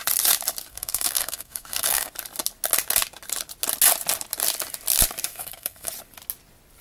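Foil trading-card pack being torn open and crinkled by hand: uneven bursts of crackling and ripping that stop near the end.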